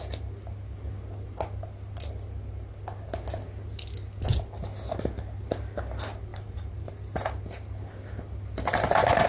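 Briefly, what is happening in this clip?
A small cardboard puzzle box being handled and opened by hand: scattered light taps and clicks.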